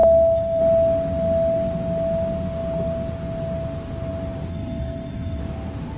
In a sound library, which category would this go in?
Sound effects > Objects / House appliances